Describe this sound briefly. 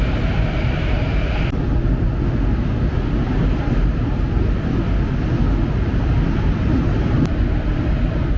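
Shinkansen bullet train running at speed, heard from inside the passenger cabin: a steady, loud rumble and rush of wheels on rail and air past the body. Its tone and hiss shift a little a few times along the way.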